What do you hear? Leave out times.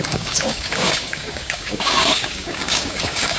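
Wild boars and piglets grunting as they feed on banana leaves, with many short rustling and crunching sounds.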